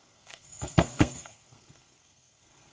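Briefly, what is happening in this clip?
Green coconuts knocking and thudding as they are dropped into a metal-framed cart.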